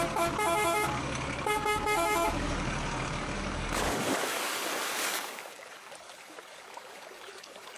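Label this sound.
vehicle horn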